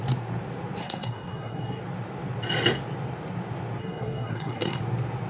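Sharp clicks and light metallic clinks of a desoldering pump and soldering iron working a circuit board. The loudest is a snap with a short ringing about two and a half seconds in, typical of the pump's spring-loaded plunger firing. A steady low hum runs underneath.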